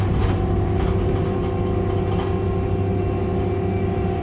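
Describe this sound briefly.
Volvo B7RLE single-deck bus heard from inside while under way: a steady groaning drone of several held tones over the running rumble.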